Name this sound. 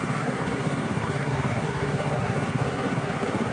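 lawn tractor engine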